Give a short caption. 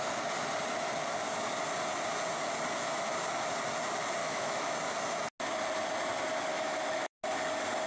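Carrier round air-conditioner condensing unit running: a steady rush of air from the condenser fan with a steady hum over it, cut off by three brief silent gaps.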